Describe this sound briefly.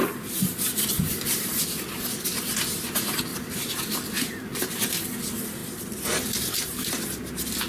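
Cardboard packaging handled by hand on a desk: boxes slid apart, tapped and set down with scattered sharp knocks and scrapes.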